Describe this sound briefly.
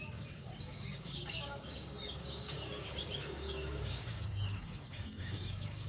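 Aviary birds chirping and calling.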